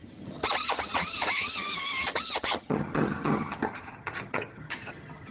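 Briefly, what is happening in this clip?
Air cut-off tool with a small abrasive wheel whining and squealing as it cuts through a car's sheet-steel quarter panel, in several separate stretches. In between come sharp knocks and metal clatter.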